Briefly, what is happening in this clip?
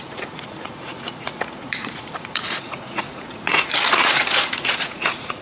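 Close-miked mouth sounds of eating a sticky, sauced chicken wing: scattered wet smacks and small crunches of chewing.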